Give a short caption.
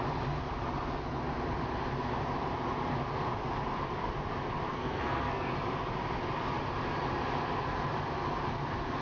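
A car's engine and tyre noise heard from inside the cabin while driving through town streets: a steady low engine hum under road rumble.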